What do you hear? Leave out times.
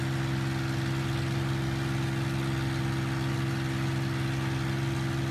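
Long-tail boat engine running steadily while the boat is under way, a constant engine note.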